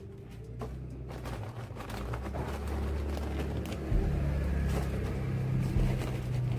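A low engine hum that swells over several seconds and holds at its loudest through the second half, like a motor vehicle going by. A few light, crisp clicks sound over it.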